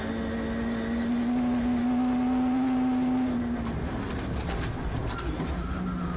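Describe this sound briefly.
Peugeot 306 rear-wheel-drive rally car engine at high revs, heard from inside the cabin.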